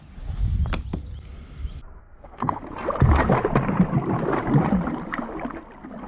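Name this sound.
water splashing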